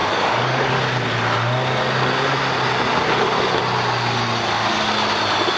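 Car engine held at high revs as the sedan drifts in tight circles, with a steady hiss of tyres sliding on the tarmac. The revs dip briefly near the end.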